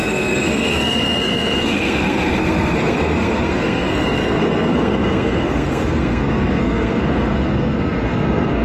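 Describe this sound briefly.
New York City Subway R160 train running through the station: a steady rumble of wheels on the rails, with high held tones that shift up and down in pitch.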